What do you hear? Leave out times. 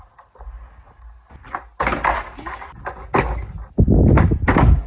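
A skateboard thudding and clattering on a concrete driveway, in clusters of sharp knocks and thuds with some longer stretches of low rolling rumble.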